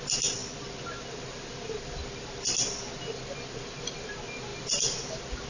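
Computer mouse buttons clicking faintly four times, each click a quick pair of snaps, spread a second or two apart while menus and a file dialog are worked.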